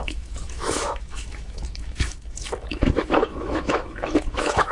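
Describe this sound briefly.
Close-miked eating sounds of a person biting into and chewing king crab leg meat with a full mouth: an irregular run of wet mouth clicks and smacks.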